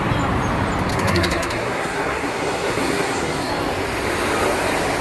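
Steady freeway traffic noise, with a brief run of faint high clicks about a second in.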